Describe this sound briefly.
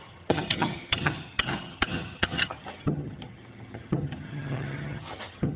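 Hammer striking metal under a BMW E46's rear axle, a run of irregular sharp blows with a short ring, knocking at a stuck rear camber arm bolt.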